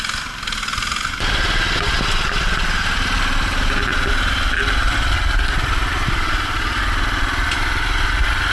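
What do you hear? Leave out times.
Modified riding mower engines running and revving under load, mixed with people's voices.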